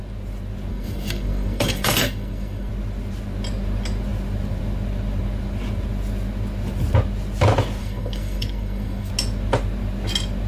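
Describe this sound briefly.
Metal clinks and knocks of steel parts of a barber chair's hydraulic pump and lift cylinder being handled and fitted together on a workbench, scattered and irregular, over a steady low hum.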